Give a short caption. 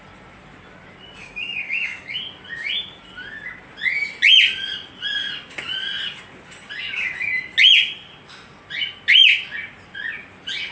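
A caged budgerigar chirping and chattering in runs of quick notes.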